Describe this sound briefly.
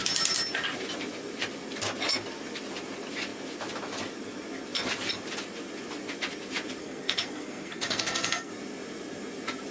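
Hand hammer striking hot steel on an anvil, the anvil ringing after the blows, while forge-welding the folded eye of a bearded axe.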